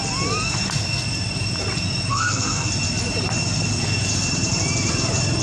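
A baby macaque squealing: a few short, squeaky calls that rise in pitch, heard while it is being grabbed and dragged by an older monkey. A steady high insect drone runs underneath, with a couple of sharp clicks.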